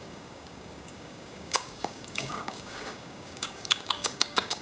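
A person tasting an energy gel in the mouth: a sharp smack about one and a half seconds in, a few soft wet mouth sounds, then a quick run of about eight lip smacks and tongue clicks near the end.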